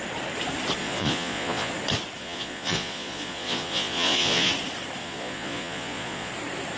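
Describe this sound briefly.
Steady rushing water noise.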